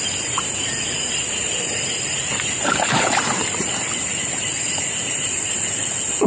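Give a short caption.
Insects chirping steadily.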